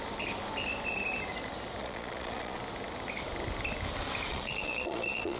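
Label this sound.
cow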